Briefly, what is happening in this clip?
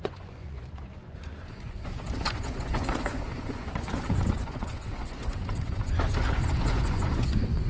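Wind rumbling on the microphone and the rolling rumble of a mountain bike riding down a trail, with rattles and clicks from the bike.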